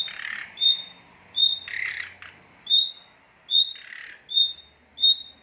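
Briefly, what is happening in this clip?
Small cage birds calling constantly.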